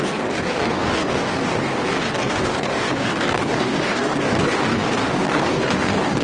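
Soyuz rocket's liquid-fuelled engines during the climb just after liftoff: a steady, dense rumble shot through with continuous crackling.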